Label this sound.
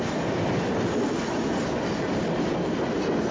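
freight train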